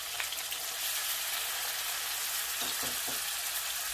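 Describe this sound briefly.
Chopped tomatoes sizzling in hot oil with garlic and onion in an aluminium wok, stirred with a wooden spatula that scrapes and taps against the pan.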